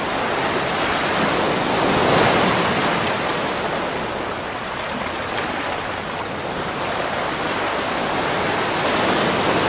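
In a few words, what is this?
ocean waves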